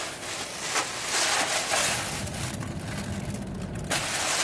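A thin plastic carrier bag rustling and crinkling as it is handled, with a sharp sound about three and a half seconds in as a mouthful of chocolate is spat into it.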